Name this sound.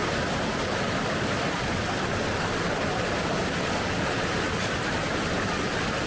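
river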